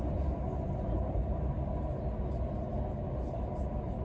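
Passenger train running at speed, heard from inside the carriage: a steady low rumble with a faint steady high tone above it.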